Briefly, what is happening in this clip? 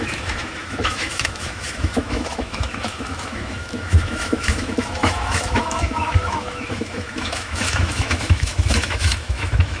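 German giant rabbit biting and chewing a raw carrot.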